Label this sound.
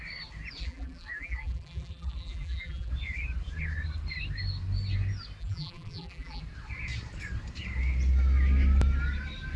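bird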